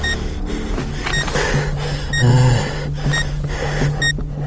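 A bomb's countdown timer beeping, one short high beep about once a second. Under it a low steady hum comes in about a second in, and a short breath is heard near the middle.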